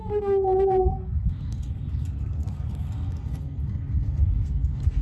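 A long drawn-out voice sliding slowly down in pitch for about a second, then a steady low rumble of wind on the microphone with scattered light clicks.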